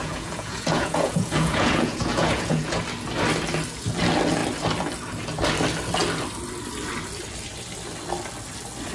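Hot water running from a kitchen tap into the sink, with irregular clatters and knocks as ice from a full ice bin is dumped in.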